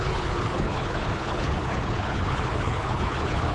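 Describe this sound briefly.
Tractor engine running steadily.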